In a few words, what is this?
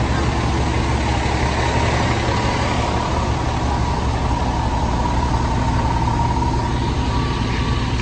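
fire truck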